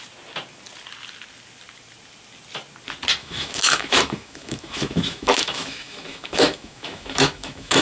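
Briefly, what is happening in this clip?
Silver glitter slime being squished and kneaded by hand against a table, giving a run of irregular crackles and squishes.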